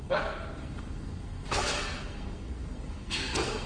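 Taekwon-do student performing a pattern: four short, sharp bursts as techniques are executed, from forceful breaths and the snap of the dobok. The first, about a third of a second in, is voiced like a clipped shout; one comes near the middle and two close together near the end.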